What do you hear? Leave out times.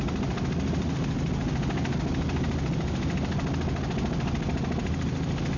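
Helicopter engine and rotors running steadily, heard from inside the cabin as a constant low drone with a steady hum in it, on approach to landing.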